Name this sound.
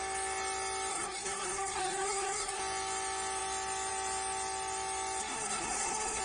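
train horn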